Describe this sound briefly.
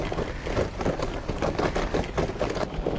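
Bicycle rattling and jolting as it is ridden over a bumpy trail: a dense, irregular clatter of knocks. The bike is not a mountain bike.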